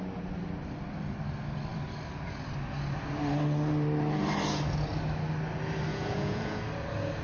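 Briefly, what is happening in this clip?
Engines of several classic race and rally cars revving hard as they come through a bend, their pitch rising and falling with throttle and gear changes.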